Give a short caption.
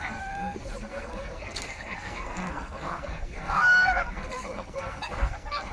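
A flock of white domestic geese honking.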